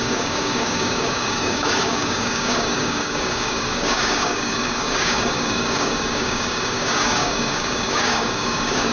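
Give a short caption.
Samsung surface-mount pick-and-place machine running.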